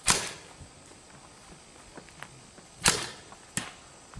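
Gunshots: sharp cracks, each with an echoing tail, one a fraction of a second in, another about three seconds in followed closely by a shorter crack, and another at the very end.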